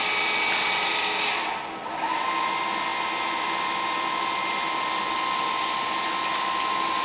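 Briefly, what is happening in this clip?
Fanuc industrial robot arm's servo motors and gear drives whining steadily as the arm moves a tyre.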